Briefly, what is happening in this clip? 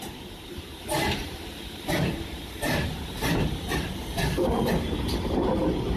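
GWR 5700-class pannier tank steam locomotive moving off.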